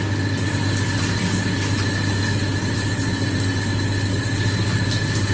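A steady low machine hum with thin high tones over it, unchanging throughout.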